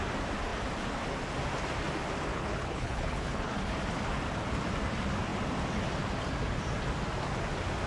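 Water rushing and churning around a river rapids raft as it drifts through the concrete channel: a steady, even wash with a low rumble.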